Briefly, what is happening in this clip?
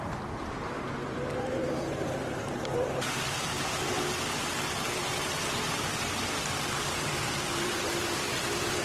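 Shallow water running over rocks close by.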